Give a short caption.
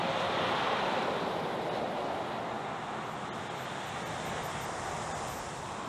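Highway traffic passing one vehicle after another: trucks and cars.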